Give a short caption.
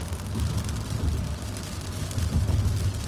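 Car driving in light rain: a low, uneven rumble of road and engine noise with rain spattering on the car.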